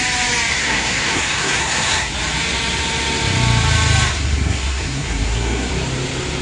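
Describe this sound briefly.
Street traffic.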